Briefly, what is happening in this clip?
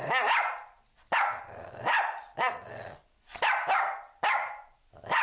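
A dog barking over and over, in short runs of barks with brief pauses between them.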